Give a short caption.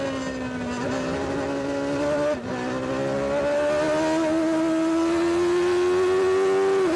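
Benetton B189 Formula One car's 3.5-litre Ford V8 heard from onboard.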